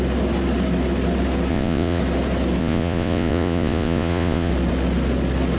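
Small fishing boat's engine running steadily under way, a constant low drone, with a steady hiss of water and wind over it.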